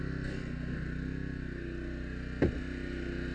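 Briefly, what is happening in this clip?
Small engine of a hydraulic rescue-tool power unit running steadily.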